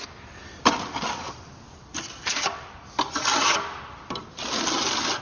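Steel trowel scraping and spreading wet plaster across a perforated clay brick, in a series of strokes about a second apart.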